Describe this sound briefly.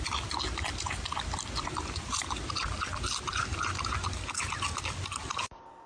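Marmot chewing a cucumber.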